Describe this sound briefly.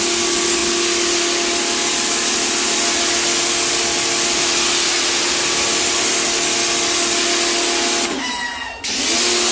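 Pressure washer running: a steady motor-and-pump hum under the hiss of the spray on the tiles.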